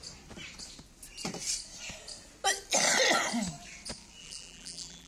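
A single harsh cough about two and a half seconds in, among faint scattered light taps.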